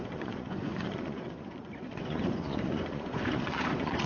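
Wind buffeting the microphone on an open boat, with a quick run of light clicks and rattles from about three seconds in as a crab drop net is handled.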